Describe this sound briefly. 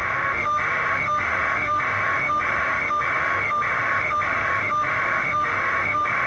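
News helicopter's engine and rotor noise picked up on board: a steady whine and hum.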